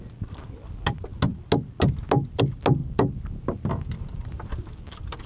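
A wet fishing net being hauled in by hand over a boat's gunwale: a quick, even run of sharp knocks and slaps, about three a second, in the middle, with scattered fainter knocks around it over a low rumble.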